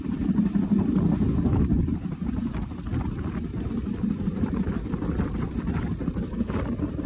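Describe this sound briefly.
Sri Lanka Railways class S13 diesel multiple unit running on the track, with a repeated knocking from a wheel that has a flat spot worn on its tread.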